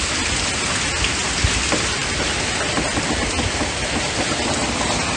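Heavy rain falling in a steady, dense hiss, with scattered faint ticks of drops.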